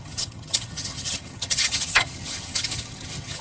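A small dog (Shih Tzu/Poodle mix) scrabbling and rustling as she squeezes through a narrow gap: a run of short, scratchy rustles, busiest in the middle.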